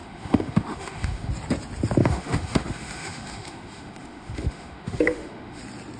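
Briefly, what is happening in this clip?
Unpacking a cardboard parcel.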